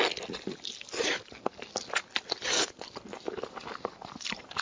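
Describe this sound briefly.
Close-miked eating sounds: a person tearing and chewing braised lamb ribs, with wet smacking and crunchy bites at irregular intervals.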